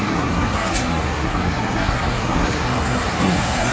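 Steady, even background noise of rain and distant street traffic.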